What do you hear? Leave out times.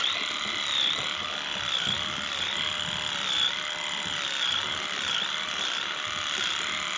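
Electric livestock clipper switching on and running steadily while it trims the hair of a cow's tail switch, its pitch dipping briefly again and again as the blades cut through the hair.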